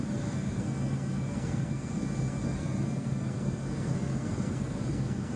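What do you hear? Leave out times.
Steady engine and airflow noise inside the cabin of a Boeing 737-200 climbing after takeoff, its Pratt & Whitney JT8D turbofans running under power. It is a deep, even rumble with a faint, thin high whine over it, unchanging throughout.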